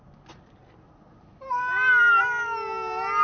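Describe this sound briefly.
Cats in a fight standoff, a tabby and a calico, caterwauling: long drawn-out yowls that swell and waver in pitch, one after another.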